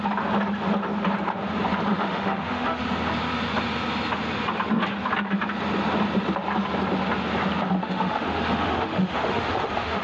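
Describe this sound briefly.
A Hyundai 220-9S crawler excavator's diesel engine running steadily under load as the arm and bucket work rocks.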